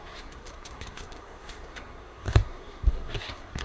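Trading cards in plastic sleeves being handled: light plastic rustles and scattered small clicks, with a couple of soft thumps past the halfway point as cards are set down on the playmat.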